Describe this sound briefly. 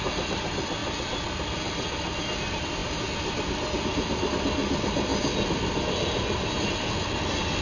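Freight train of loaded coal cars rolling past, steel wheels rumbling and clattering on the rails.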